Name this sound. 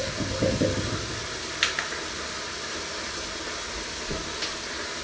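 water tap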